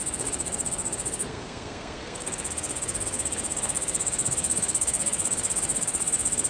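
High-pitched insect chirring, a fast, even pulsing that stops for about a second around one and a half seconds in and then starts again.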